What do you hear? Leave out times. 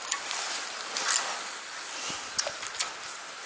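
A few sharp clicks over a faint hiss.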